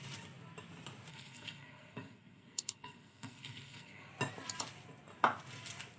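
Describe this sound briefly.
Sliced onions and green chillies being mixed by hand with salt and spices in a bowl: soft rustling and squishing, with several sharp knocks against the bowl.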